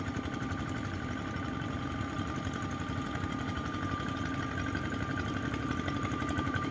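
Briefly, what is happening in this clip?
Small single-cylinder diesel engines of paddy-field mud levelers running steadily under load as they drag leveling boards through rice-paddy mud that has begun to dry and turn sticky.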